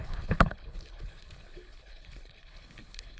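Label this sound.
water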